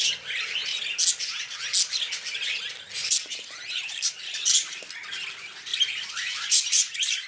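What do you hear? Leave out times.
Budgerigars chattering without a break: a dense, high-pitched warble full of quick sharp chirps and clicks.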